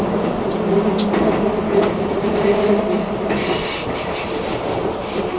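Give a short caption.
Keisei Skyliner train running at speed, heard from inside the passenger car: steady rumble and rail noise.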